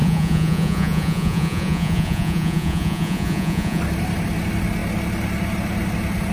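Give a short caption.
Flatbed recovery truck's engine running steadily with a low hum while its hydraulic bed tilts and slides back to the ground.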